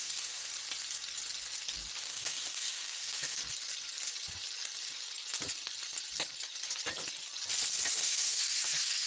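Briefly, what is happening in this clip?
Diced pork belly frying in a wok, a steady high sizzle as it browns, stirred with a wooden spoon that scrapes and taps the pan in small sharp ticks.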